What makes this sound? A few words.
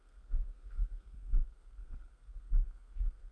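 footsteps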